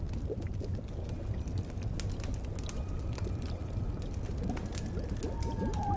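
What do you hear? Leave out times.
Layered forest ambience of a bubbling cauldron.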